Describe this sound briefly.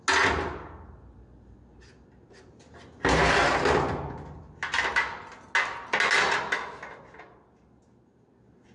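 Metal hand tools and the door frame knocking and clattering against a steel workbench as they are handled and set down.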